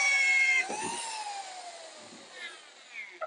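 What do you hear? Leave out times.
DeWalt DWD520 corded hammer drill on its slower speed, boring into a 2x4 with a screw-tipped speed bore bit.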